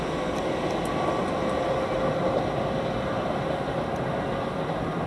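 Thameslink Class 700 electric multiple unit approaching, a steady rumble with a faint steady whine.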